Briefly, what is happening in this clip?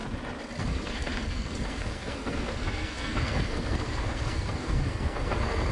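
Wind buffeting the microphone of a mountain bike's rider-mounted camera, with tyre noise on a dirt trail during a fast descent.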